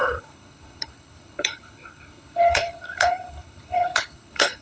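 A metal utensil clinking against a ceramic bowl while cooked rice and egg yolks are stirred together: sharp, irregular clinks, about seven in all, a few followed by a brief ring from the bowl.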